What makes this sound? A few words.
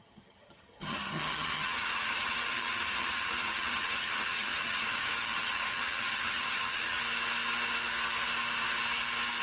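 blender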